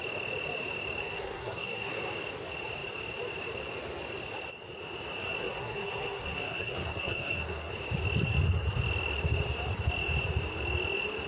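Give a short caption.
Insect trilling steadily at one high pitch, pulsing slightly.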